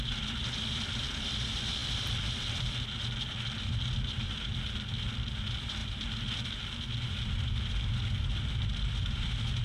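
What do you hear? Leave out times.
Wind rushing over the microphone at downhill speed, with a steady low rumble of wheels rolling on asphalt.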